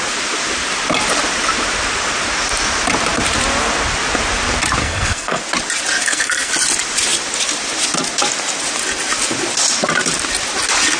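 Split firewood pieces knocking against one another as they are stacked by hand on the ash bed of a brick clay oven: a dozen or so sharp wooden clacks at irregular intervals over a steady background hiss.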